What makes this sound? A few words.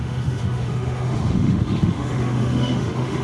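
bulldozer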